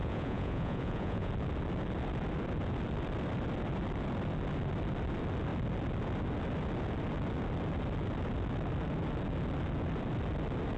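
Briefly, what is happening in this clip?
Onboard sound of a NexStar RC model plane in flight: its motor running and wind rushing over the microphone, heard as a loud, steady, distorted noise with no clear pitch.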